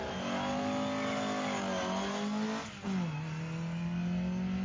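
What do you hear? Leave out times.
Racing car engines accelerating hard, several cars in turn. Each engine's pitch climbs high and drops sharply at each upshift.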